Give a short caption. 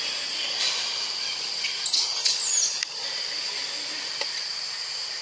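Steady high-pitched drone of insects in tropical forest.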